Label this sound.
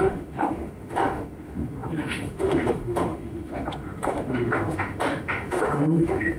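chess pieces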